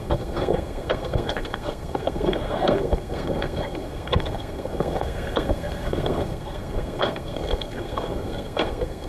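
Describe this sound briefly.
Ice axe picks struck into firm, steep snow while climbing.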